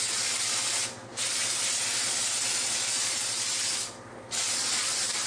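Aerosol can of stone-fleck texture spray paint hissing in long sprays, with short pauses about a second in and about four seconds in.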